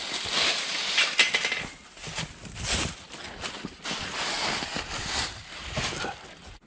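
Footsteps crunching and rustling through a thick layer of dry fallen leaves, a string of steps one after another.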